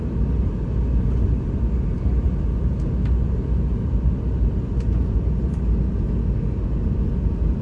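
Steady low rumble of a Boeing 717 in flight, heard inside the passenger cabin during the descent to land: airflow over the airframe and its tail-mounted turbofan engines.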